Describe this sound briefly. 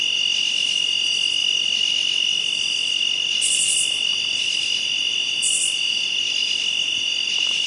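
A chorus of night insects: crickets trilling steadily at one high pitch.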